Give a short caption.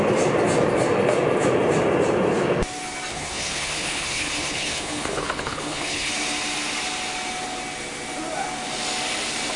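A steady rushing shop noise with a few sharp metallic clinks of steel and tongs.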